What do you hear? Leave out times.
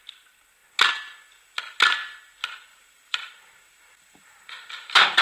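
Paintball markers firing.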